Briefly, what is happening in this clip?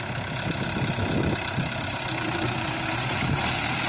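Mahindra 575 DI tractor's four-cylinder diesel engine running steadily under load as it drives a rotavator through wet mud.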